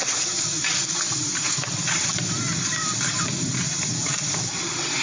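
Steady outdoor background hiss, with a few faint short high chirps and soft ticks scattered through it.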